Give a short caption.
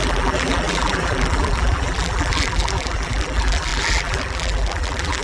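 Sea surf on a beach: a steady rush of waves breaking and washing up the sand.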